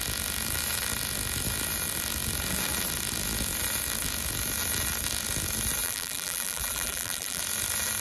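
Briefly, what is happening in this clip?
Robotic arc welding torch running a continuous arc along a steel beam seam: a steady, unbroken hiss with faint constant tones underneath.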